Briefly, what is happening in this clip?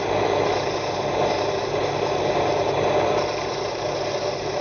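Small homemade wood lathe running with a steady electric-motor hum, while a narrow hand-held tool scrapes and cuts the spinning wood. Higher hissing scraping comes and goes as the tool is pressed in and eased off.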